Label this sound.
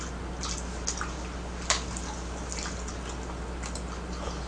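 computer mouse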